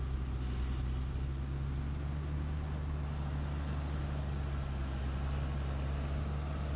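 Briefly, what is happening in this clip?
JCB Fastrac tractor's diesel engine running steadily under load while pulling a five-furrow plough through the soil.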